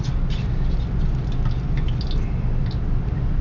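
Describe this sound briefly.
Biscuit-dough donuts deep-frying in hot oil in a steel wok, crackling and bubbling.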